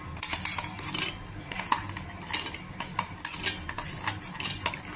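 Dry-roasted peanuts and spice seeds tipped and spooned off a steel plate into a steel grinder jar: irregular rattling, clinks and scrapes of metal.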